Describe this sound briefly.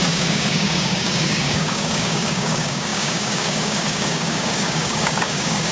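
Full-size steam locomotives running past on the main line: a steady low rumble with hiss.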